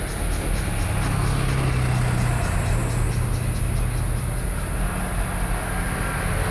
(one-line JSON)
{"title": "wugu, New Taipei City - Soldiers running cries", "date": "2012-07-03 17:40:00", "latitude": "25.08", "longitude": "121.43", "altitude": "55", "timezone": "Asia/Taipei"}